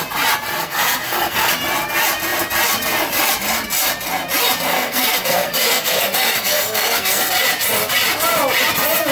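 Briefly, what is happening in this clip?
Hand saw cutting through a green bamboo pole in quick, even back-and-forth strokes.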